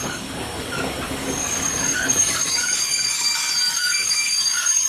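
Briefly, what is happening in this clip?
Railway coach wheels rolling on the track, heard from aboard the moving train: a rumble with clicking from the wheels.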